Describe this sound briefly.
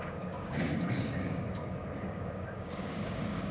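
Diesel switching locomotives running with a steady low engine drone as they move a cut of freight cars.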